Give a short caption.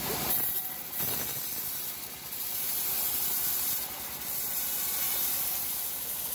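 Homemade bandsaw mill ripping a slab off a teak log: the blade hisses through the wood over the machine's steady drone.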